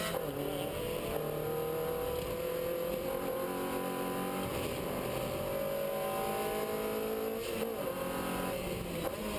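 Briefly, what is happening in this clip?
Race car engine heard from inside the cockpit, pulling hard with rising pitch through upshifts.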